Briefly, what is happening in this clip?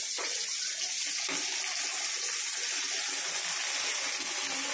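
Garlic and ginger sizzling in hot mustard oil in an aluminium kadai, a steady frying hiss that grows slowly louder as it is stirred with a wooden spoon.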